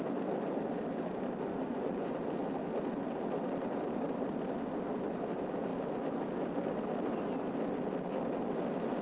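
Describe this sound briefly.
Steady cabin noise in an Airbus A321-211 airliner climbing after takeoff: its CFM56 engines running and air rushing past the fuselage, an even noise with no changes.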